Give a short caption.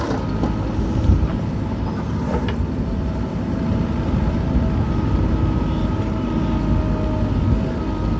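Mahindra SX90 backhoe loader's diesel engine running steadily as the machine works.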